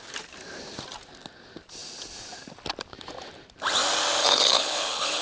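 Stihl GTA 26 cordless mini chainsaw starting about three and a half seconds in, its electric motor whining as the chain cuts into a thin elm branch, with louder stretches as it bites. Before that there are only a few faint clicks.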